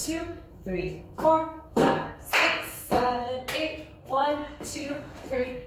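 A woman counts dance beats aloud while dancing in cowboy boots on a tile floor. Two sharp hand claps come about one and a half seconds in, a little over half a second apart.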